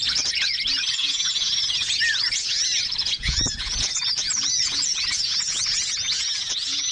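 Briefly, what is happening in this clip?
A dense, busy chorus of many small birds chirping and twittering rapidly and continuously, led by agitated, noisy common iora calls mixed with other small songbirds, as in a layered bird-lure recording.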